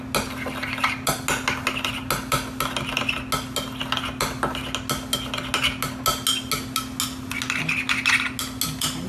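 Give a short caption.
Metal spoon stirring in a small glass bowl, clinking rapidly and repeatedly against the glass as it mixes instant yeast with warm water and sugar.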